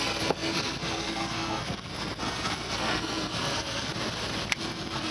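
Steady running noise of a passenger motor ship under way, with wind buffeting the microphone and a faint low engine hum underneath.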